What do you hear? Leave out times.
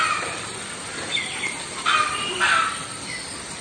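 Small birds chirping.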